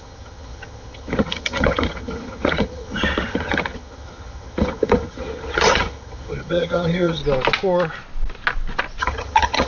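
Short clicks and knocks of parts being handled, with a person's voice speaking briefly a little after the middle, over a steady low rumble.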